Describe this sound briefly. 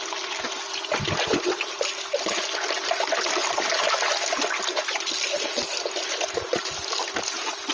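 Water trickling and dripping steadily, with scattered drip clicks over a low steady hum.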